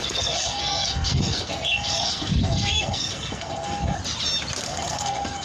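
Budgerigars chirping and warbling in short, bending high notes, with a short lower note repeating about every half second beneath them. A few dull thumps stand out among the calls.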